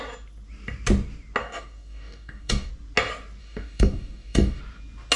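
Chef's knife knocking on a wooden cutting board as garlic cloves are smashed: a series of sharp, irregular knocks.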